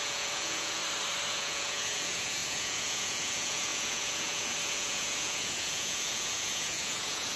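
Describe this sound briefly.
Angle grinder with a thin cut-off disc running with a steady whine as it grinds V-grooves along cracks in an ABS plastic panel, beveling them for plastic welding.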